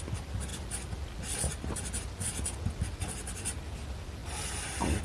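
Sharpie fine-point marker writing by hand, a faint run of short scratchy pen strokes with a longer steady stroke near the end.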